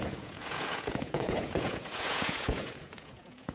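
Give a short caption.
Aerial fireworks bursting in quick succession.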